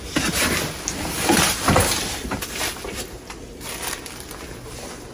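Footsteps and rustling in debris-strewn rooms, with two sharper knocks about one and a half and two seconds in.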